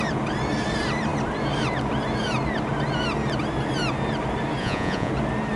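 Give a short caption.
Downy peregrine falcon chicks begging while being fed.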